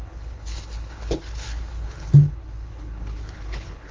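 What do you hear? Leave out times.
Chunks of baking soda crumbling and crunching between fingers into loose powder, with soft scattered crackles.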